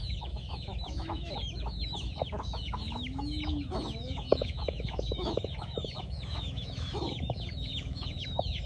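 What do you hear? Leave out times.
A flock of chickens, hens and half-grown chicks, calling while foraging. There are many short, high, downward-sliding peeps throughout, with lower hen clucks now and then, over a steady low rumble.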